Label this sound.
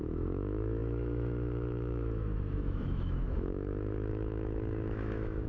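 scooter exhaust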